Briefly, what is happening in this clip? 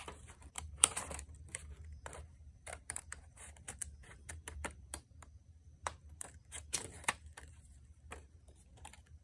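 Paper stickers and scissors handled on a tabletop: irregular crisp clicks and taps, with short stretches of paper rustling, over a faint low hum.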